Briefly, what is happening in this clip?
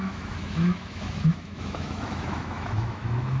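Subaru Impreza's flat-four engine revving hard as the car is thrown around an autotest course.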